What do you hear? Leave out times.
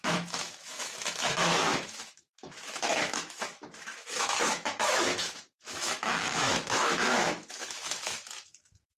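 Protective plastic film being peeled off a stainless steel dishwasher door: crackling, tearing rustles in two long bouts.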